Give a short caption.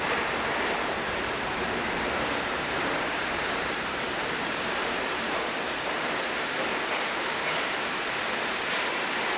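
Steady rushing rail noise of an R32 subway train pulling out of an underground station.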